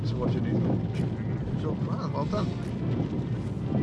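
Steady rumble of a car's engine and tyres on a wet road, heard from inside the cabin at about 20 mph.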